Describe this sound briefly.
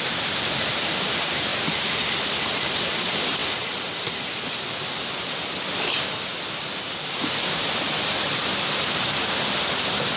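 Steady rush of water from a waterfall and its stream.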